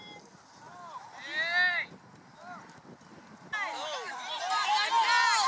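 Players and spectators at a youth soccer game shouting across the field, with one sharp knock about a third of half a second in. Separate calls come around the middle, then a louder mass of overlapping shouts fills the last two seconds.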